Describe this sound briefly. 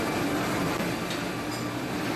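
Steady background din of a busy buffet dining room, with indistinct voices and no clear words.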